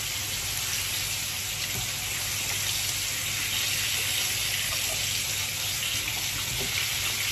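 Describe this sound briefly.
Raw potato slices sizzling in hot oil in a frying pan as they are laid in one after another: a steady hiss that swells a little each time more slices go in.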